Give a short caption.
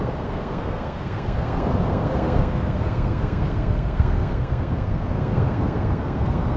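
Ocean surf washing over a flat lava-rock shelf at the shore.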